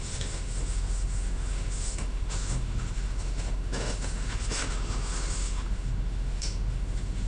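Soft paper rubbing and rustling as a sheet of patterned paper is glued and smoothed by hand onto the box lid, in a series of short, irregular scrapes.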